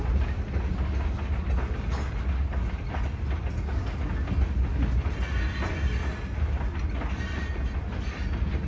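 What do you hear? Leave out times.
Freight cars of a slow Toledo, Peoria & Western train rolling past with a steady low rumble.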